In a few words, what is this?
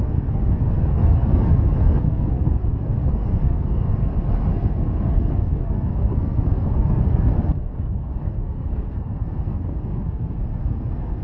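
wind noise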